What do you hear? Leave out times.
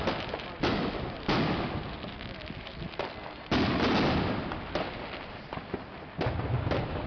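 Aerial fireworks bursting one after another with barely a pause, many bangs overlapping.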